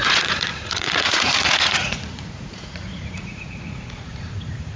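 Crinkly plastic snack packet being torn open and crumpled by hand for about two seconds, then going quiet.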